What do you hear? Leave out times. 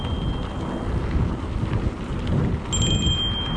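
Mountain bike riding over a dirt trail: tyre and wind noise, with a high ringing tone that comes and goes.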